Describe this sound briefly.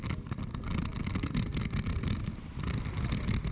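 Wind buffeting the microphone of a camera moving quickly along a path: a steady rushing rumble with many small crackles.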